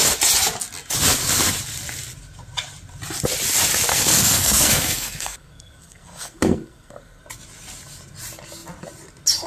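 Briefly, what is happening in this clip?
Unboxing handling noise.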